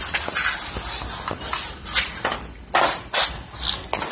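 Irregular faint scuffs and shuffles of someone walking on a concrete floor, with a few small clicks.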